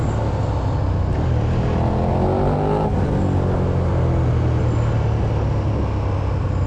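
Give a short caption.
KTM 1290 Super Duke R's V-twin engine under way. Its pitch climbs under acceleration and drops back at each gear change or roll-off, several times over.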